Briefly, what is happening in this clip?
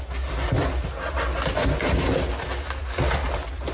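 Large flat cardboard shipping box handled and opened by hand: cardboard scraping and knocking.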